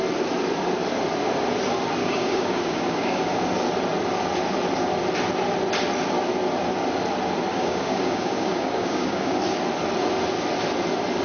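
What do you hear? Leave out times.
Continuous-conveyor microwave drying machine running: a steady, even drone with a thin high whine above it.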